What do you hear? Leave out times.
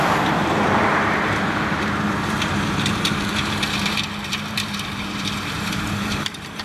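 Tractor engine running steadily under load while a rear-mounted mulching mower chops through tall grass, giving a constant rushing hiss over the engine.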